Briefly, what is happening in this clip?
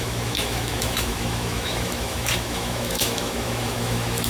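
Scissors snipping: about seven short, sharp clicks at irregular intervals, over a low steady hum.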